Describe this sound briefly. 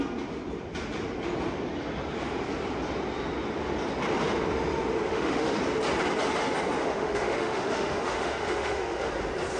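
Pullman Standard R46 subway train pulling into the station.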